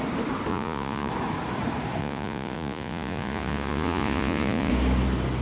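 A taxi drives past close by on the road, its engine hum swelling to a peak about four and a half seconds in and then fading, over a steady rush of street noise.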